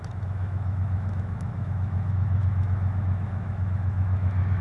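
Low, steady vehicle rumble that grows louder over the first two or three seconds, then holds.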